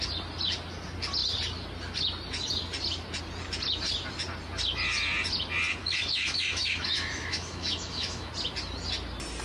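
Small birds chirping, many short high chirps throughout with a busier flurry of calls around the middle, over a low steady hum.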